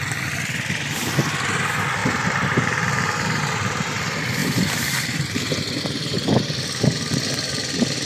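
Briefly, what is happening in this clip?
Small engine of a walk-behind rice reaper running steadily.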